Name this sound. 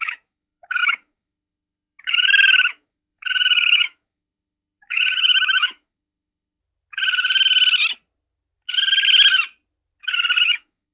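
weasel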